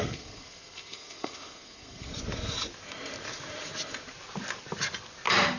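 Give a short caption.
Inner CV joint of a Honda Civic driveshaft being pushed into the transmission, with light knocks and rubbing of metal parts.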